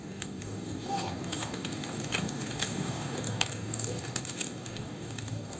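Scattered small clicks and crackles of plastic alarm parts being handled, over a faint low background rumble.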